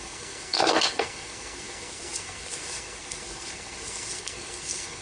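Fingers smoothing gelled hair at the nape of the neck: faint, soft rustles, with one brief louder noise about half a second in.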